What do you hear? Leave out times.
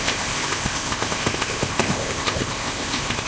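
Wet concrete running down a concrete mixer truck's chute into a footing trench, with the truck running: a steady rushing hiss.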